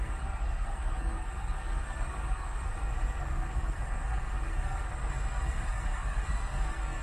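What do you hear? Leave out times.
Car interior noise while driving: a steady low rumble of the engine and tyres on the road, heard from inside the cabin.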